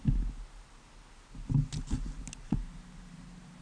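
Four or five dull low bumps, the loudest a little under two seconds in, with a few light clicks among them.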